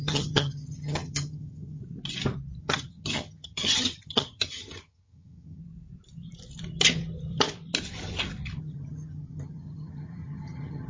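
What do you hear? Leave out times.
Metal ladle scraping and clinking against a wok during stir-frying.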